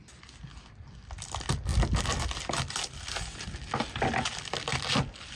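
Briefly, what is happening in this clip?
A whole garlic bulb being cut at its base and crushed apart into cloves by hand on a wooden chopping board: dry papery skins crackling and crinkling, with a few knocks on the board.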